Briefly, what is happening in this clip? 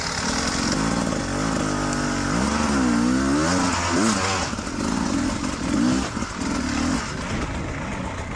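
Beta 300RR two-stroke enduro motorcycle engine being ridden hard, its pitch falling and climbing with the throttle.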